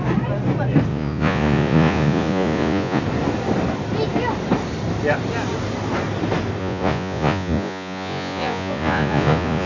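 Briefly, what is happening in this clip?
Steam-hauled heritage train coaches running slowly into a station: wheels clattering over the rails.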